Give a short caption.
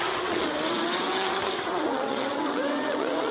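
Two turbocharged BMWs launching from the drag strip's start line and accelerating hard, an E30 Touring among them. The engines rev up and drop in pitch again at each gear change, over tyre squeal from wheelspin at the launch.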